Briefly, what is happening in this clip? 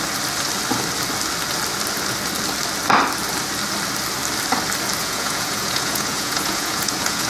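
A pan of risotto rice cooking in stock, sizzling steadily.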